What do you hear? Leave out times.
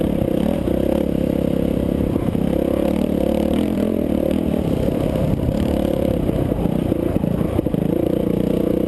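Off-road dirt bike engine running under way on the trail, a steady drone whose revs rise and fall a little throughout.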